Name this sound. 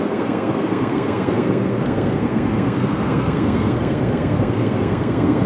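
submarine exhaust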